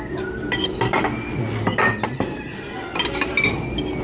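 Ceramic plates and bowls clinking against each other and against metal cutlery as dishes are set down and handled at a table, with several sharp clinks, the loudest about two seconds in.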